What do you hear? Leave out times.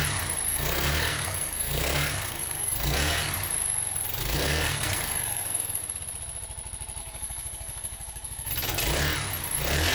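2006 Kawasaki KLR650's single-cylinder four-stroke engine running cold just after a cold start, idling with a steady low beat. The throttle is blipped repeatedly.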